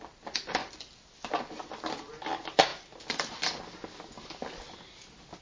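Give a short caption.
A taped cardboard box being cut open by hand: irregular crackling and clicking of cardboard and packing tape as the blade works through.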